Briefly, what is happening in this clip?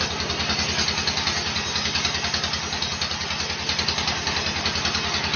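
Portable sawmill running steadily, its engine going while the blade cuts through a log pushed through by hand.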